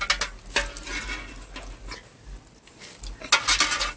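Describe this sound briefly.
Stainless steel slotted spoon scraping and clinking against a metal pot and a metal bowl as blanched potato halves are scooped out of their water. The clinks and scrapes come unevenly.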